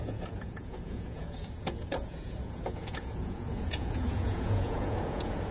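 Small sharp clicks and taps of plastic and metal as a halogen headlamp bulb is handled and fitted into its wiring connector clip, about five clicks with the loudest about two seconds in, over a low steady hum.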